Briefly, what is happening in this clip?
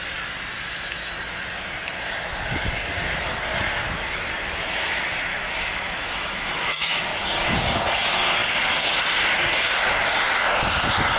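Small business jet's two rear-mounted turbofans at takeoff power during the takeoff run and climb-out: a thin high whine climbs slowly in pitch.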